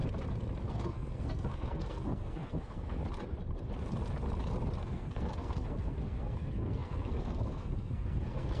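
Wind buffeting the camera microphone during a fast mountain-bike descent, with the bike rattling and clicking over the trail.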